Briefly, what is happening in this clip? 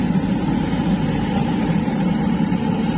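JCB 3DX backhoe loader's diesel engine running steadily, with no revving up or down.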